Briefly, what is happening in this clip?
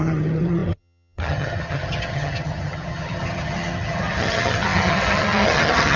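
World Rally cars, a Toyota GR Yaris Rally1 among them, passing at speed one after another: their turbocharged engines rev hard, the pitch climbing and dropping with throttle and gear changes, over a hissing rush.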